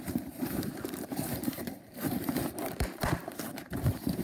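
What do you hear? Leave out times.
Packaging crinkling and tearing as a cardboard shipping box is opened by hand, with a few sharp snaps.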